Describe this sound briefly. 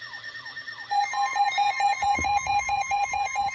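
Handheld NOAA weather radio sounding a warning alert.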